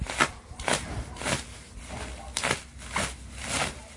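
Scissors snipping through plastic wrapping: several sharp, short cuts, roughly two a second, with the plastic film crackling between them.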